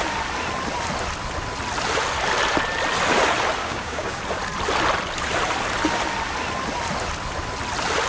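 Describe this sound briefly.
Heavy rain with sea surf.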